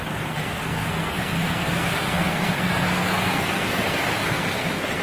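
A tow truck driving past through deep floodwater: a steady engine hum under the rush of water thrown up by its wheels, swelling toward the middle.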